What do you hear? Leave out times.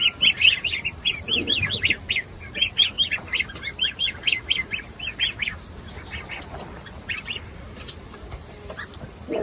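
Goslings peeping.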